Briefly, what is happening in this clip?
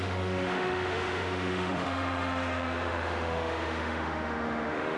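Moster 185 two-stroke paramotor engine and propeller revving up to full throttle for a takeoff.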